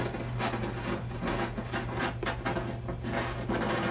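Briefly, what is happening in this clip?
Hydrogen-fed torch flame burning against metal: a scratchy crackling with many small clicks.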